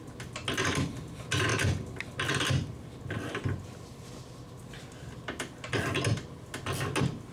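Hand ratchet clicking in short bursts as the screw of a C-frame ball joint press is cranked down, pressing a heavy-duty ball joint into a UTV's suspension A-arm, with a lull in the middle.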